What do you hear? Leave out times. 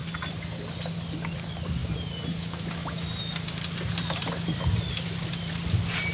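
Water lapping and trickling among floating water hyacinth, with scattered small clicks and a steady low hum underneath.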